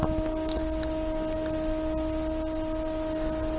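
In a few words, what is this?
test tone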